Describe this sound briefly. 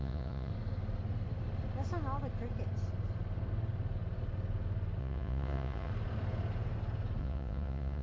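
Golf cart driving along a road, a steady low rumble of the moving cart running throughout.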